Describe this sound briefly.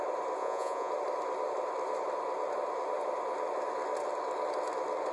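Model train running along its track, the locomotive's electric motor and wheels making a steady, even running noise with a faint hum, heard close up from on board.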